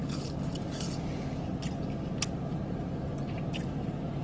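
A person chewing and biting into crispy fries and a gyro close to the microphone: a few short crunches and mouth clicks over a steady low hum.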